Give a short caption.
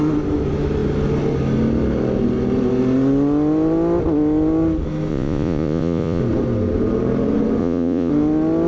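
A sportbike engine heard from the rider's seat, first cruising at a steady note.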